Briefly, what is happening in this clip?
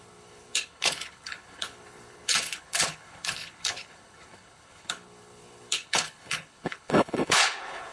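Sharp cracks of a 6400 V, 70 µF capacitor bank discharging into components on a CRT monitor circuit board.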